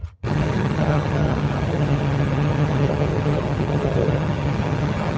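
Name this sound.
crowd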